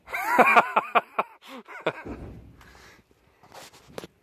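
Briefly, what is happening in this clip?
Light metal clicks and scrapes of a dipstick being handled in its tube on a John Deere 4640 tractor engine during an oil change.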